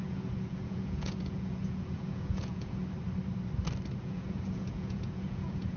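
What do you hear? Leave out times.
Jet airliner cabin noise during taxi: a steady low rumble of the engines at low thrust, with a faint steady hum above it and a few light ticks.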